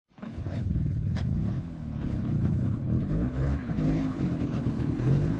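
Snowmobile engines running and being revved, the engine pitch rising and falling again and again.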